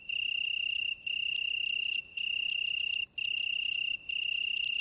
AMB-soir été,grillonRapproché
Close-up recording of a cricket, summer evening, Bourgogne
ambience, cricket, fiel, field-recording, grillon, nature, summer